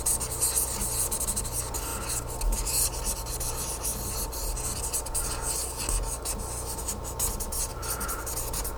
Sound effects > Objects / House appliances
OBJWrite-Blue Snowball Microphone Permanent Marker, Writing Nicholas Judy TDC
A permanent marker writing.